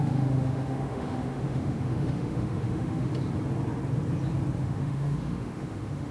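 A low engine hum that swells and fades, with a few faint metallic clicks.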